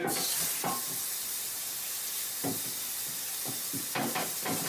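Kitchen tap running in a steady hiss, with knocks and clatter of things handled at the sink.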